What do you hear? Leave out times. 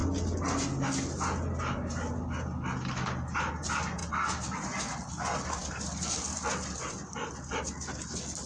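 Two dogs playing.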